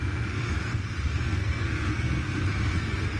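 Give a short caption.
Motorcycle riding at road speed: loud, steady wind rush over the helmet-mounted camera with the engine's low drone underneath.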